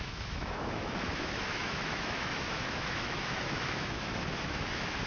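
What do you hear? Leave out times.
Heavy wind noise on the microphone of a moving motorcycle at road speed: a steady rush that masks almost everything else.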